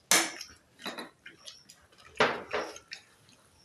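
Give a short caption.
Eating sounds at a table: spoons clinking and scraping on plates and food being chewed, in short separate clicks and scrapes.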